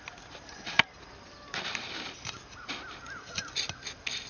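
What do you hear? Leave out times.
Small onions being peeled by hand, their papery skins crackling and clicking.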